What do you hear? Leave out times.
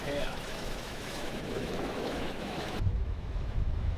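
Wind buffeting the microphone.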